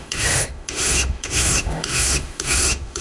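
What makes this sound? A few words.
hand file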